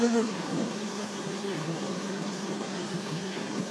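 Steady buzzing of a mass of honeybees crowding the hive entrance.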